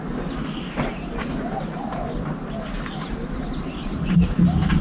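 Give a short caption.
Small birds calling at a feeding table: scattered short chirps and whistled notes, with a few low short sounds.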